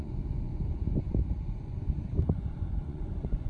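Wind buffeting the microphone in irregular gusts, over the low running of a pickup truck with a slide-in camper as it drives away.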